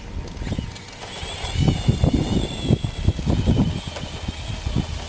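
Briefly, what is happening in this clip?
Radio-controlled model crawler bulldozer's electric drive motors whining.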